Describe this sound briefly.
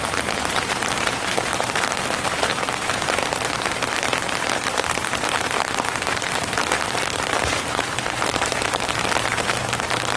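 Pouring rain falling on a wet, puddled hard surface: a steady hiss of rain dotted with many individual drop splashes.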